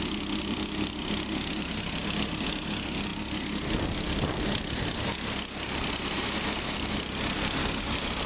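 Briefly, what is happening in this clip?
Small single-cylinder petrol engine of a motorized tracked tow unit (motosobaka) running steadily under load as it crosses lake ice, over a constant rushing noise of the track and wind.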